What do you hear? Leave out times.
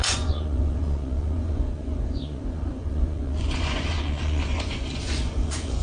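Steady low hum and rumble from an old valve radio-gramophone playing with its record sound removed, broken by a few sharp clicks and knocks.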